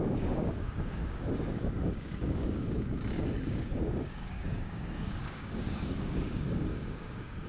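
Motorcycle riding along at speed, with the engine running and wind rushing over the microphone as a steady low rumble that eases slightly near the end.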